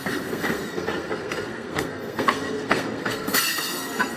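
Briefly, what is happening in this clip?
A GE P42DC diesel locomotive approaching and rolling past.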